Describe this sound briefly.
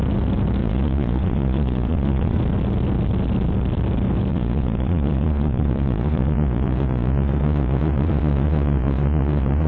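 Cabin noise of a Britten-Norman Islander's two propeller engines: a loud, steady drone on landing approach.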